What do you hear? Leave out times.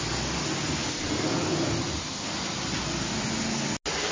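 Carpet extraction wand running: a steady rushing of vacuum suction and spray as it is worked across the carpet.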